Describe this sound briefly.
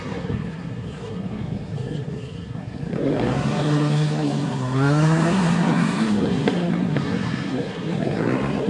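Motorcycles riding past in a parade, with one engine revved up and down several times.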